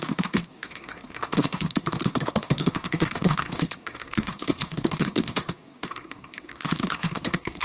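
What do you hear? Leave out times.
Typing on a computer keyboard.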